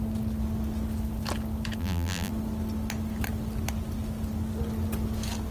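A cat crunching dry kibble, with irregular sharp crunches starting about one and a half seconds in, over a steady low hum.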